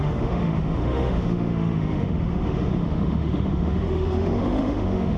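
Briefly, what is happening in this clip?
Dirt bike engine being ridden hard, its pitch rising and falling over and over as the rider opens the throttle and backs off.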